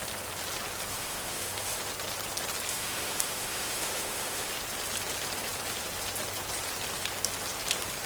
Sound effects > Natural elements and explosions
Rain falling on a porch. Large raindrops dripping. Rain is medium-hard. Recorded with the AT875R Stereo microphone on a Zoom H6